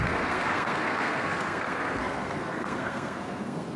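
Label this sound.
applause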